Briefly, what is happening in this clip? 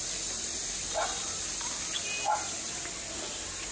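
A person eating from a bowl: four short eating sounds.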